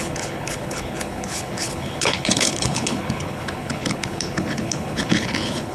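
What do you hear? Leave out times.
A small hand tool scraping and picking old screen adhesive out of the grooves of a Samsung Galaxy J7 Pro's frame: scattered scratches and clicks.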